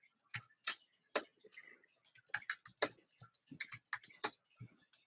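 Typing on a computer keyboard: a run of quick, unevenly spaced keystrokes as a title is typed out.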